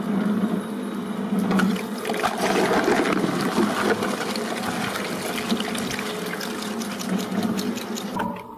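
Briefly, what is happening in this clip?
Twin-shaft shredder running, its toothed rotors crunching and grinding through plastic tubs of Play-Doh and a liquid-filled container that splashes as it bursts.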